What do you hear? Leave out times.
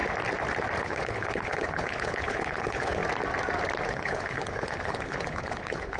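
Audience applauding after a brief hush.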